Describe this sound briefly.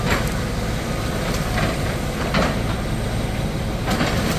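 Compact excavator's diesel engine running steadily while its bucket tears apart a wood-frame house, with repeated cracks and crashes of splintering lumber and falling debris.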